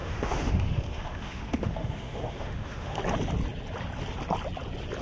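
Shallow floodwater sloshing and splashing as someone wades through it and handles a fishing net, with a few sharper splashes.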